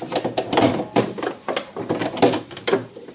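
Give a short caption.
Hands working at a sewing machine's needle and presser-foot area while threading it.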